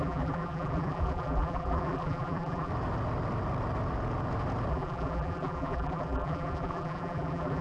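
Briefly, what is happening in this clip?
Harley-Davidson V-twin motorcycle engine running loud and steady, its pitch holding even with no revving or gear changes.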